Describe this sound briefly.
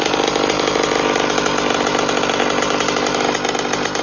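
2001 Honda CR125R's single-cylinder two-stroke engine running after a new top-end rebuild with a Wiseco piston, being revved.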